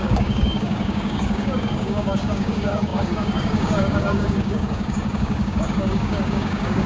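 Fire truck's diesel engine idling steadily, a fast even throb, with voices talking faintly in the background.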